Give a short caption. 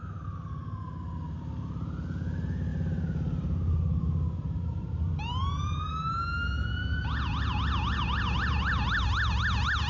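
Police sirens from a motorcycle-escorted motorcade: several wailing sirens rising and falling out of step with one another.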